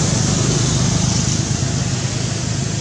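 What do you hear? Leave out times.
A motor vehicle's engine passing.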